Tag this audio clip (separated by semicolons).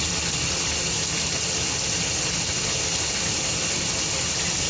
water; shower; 16bit; field-recording